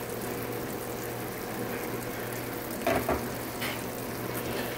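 Beef pieces faintly sizzling in a roasting pan inside a hot oven, over a steady hum. Two sharp clicks come close together about three seconds in.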